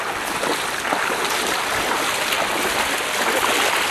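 Shallow floodwater lapping and sloshing in a steady wash that cuts off abruptly near the end.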